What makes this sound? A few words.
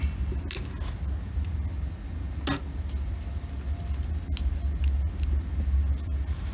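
push switch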